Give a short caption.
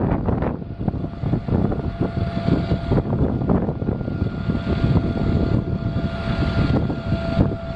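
Caterpillar 3126 six-cylinder diesel in a Freightliner FL60 box truck running steadily.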